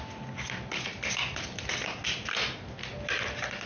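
Tarot cards being handled while one is drawn from the deck: a scatter of soft clicks and paper rustles, a few louder about a second in and about two and a half seconds in.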